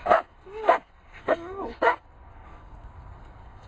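A dog giving four short, sharp yips in quick succession, with whines that rise and fall in pitch between them; it stops after about two seconds.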